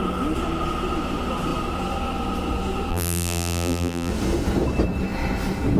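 Osaka Metro Midosuji Line 10 series subway train standing at the platform, its on-board equipment humming with steady tones over a low rumble. About three seconds in, a sudden hiss.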